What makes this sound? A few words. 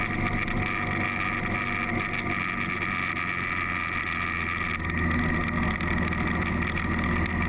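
motorcycle engine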